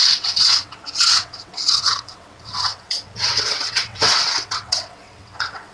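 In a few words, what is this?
chips chewing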